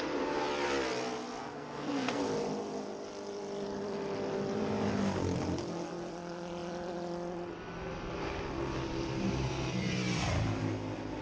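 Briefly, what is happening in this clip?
Racing motorcycles passing one after another at full throttle on a road circuit, their engine notes rising and falling as they approach, pass and pull away.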